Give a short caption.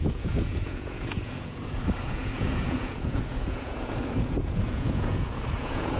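Wind buffeting the GoPro's microphone while a 2016 Ibis Mojo HD3 mountain bike rides down dirt singletrack. Under the steady rumble come the hiss of tyres on dirt and a run of short knocks and rattles from the bike going over bumps.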